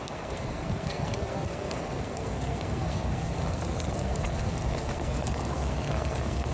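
Steady rain falling, with scattered faint drop ticks, over a low rumble of wind on the microphone.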